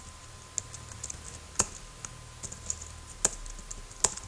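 Typing on a computer keyboard: a quick, irregular run of key clicks, with a few louder keystrokes about two seconds in, at about three and a half seconds and near the end.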